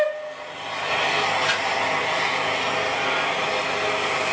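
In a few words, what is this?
steam locomotive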